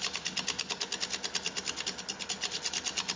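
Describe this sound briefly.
Wood lathe running.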